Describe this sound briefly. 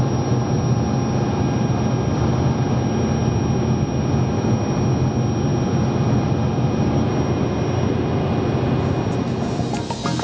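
Cirrus Vision Jet's single Williams FJ33 turbofan heard from inside the cabin.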